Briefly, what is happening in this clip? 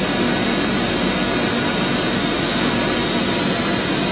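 Steady rush of a vehicle's heater blower running inside the cab, with a faint hum underneath.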